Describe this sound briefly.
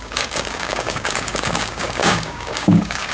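Plastic courier mailer being slit open with a knife blade and pulled apart: crinkling plastic with irregular tearing and sharp snaps.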